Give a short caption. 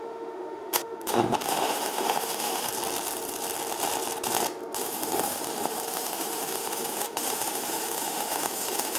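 Stick welding arc from a 1/8-inch E6011 rod run on DC positive.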